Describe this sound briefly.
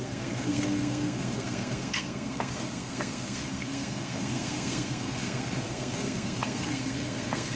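Chopped pork for sisig sizzling in a nonstick frying pan while being stirred with a wooden spatula: a steady frying hiss with the spatula scraping through the meat. A couple of sharper knocks of the spatula on the pan stand out, the loudest late on.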